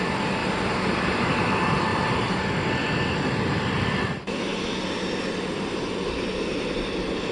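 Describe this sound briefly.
Airbus A320neo's turbofan engines running as it touches down on the runway.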